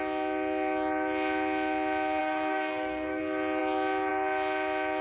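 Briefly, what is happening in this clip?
Loram rail grinder train's air horn sounding at a grade crossing in separate blasts.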